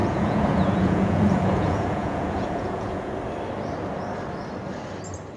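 Distant KTR700-series diesel railcar running toward the station, a low steady engine drone, with small birds chirping faintly over it. The sound fades down near the end.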